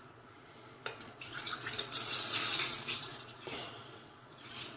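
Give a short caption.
Water running from a kitchen tap into a sink in two spells.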